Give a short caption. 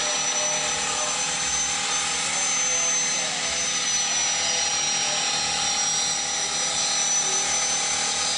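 Gravity-feed compressed-air paint spray gun hissing steadily as it sprays, with a thin high whistle over the hiss.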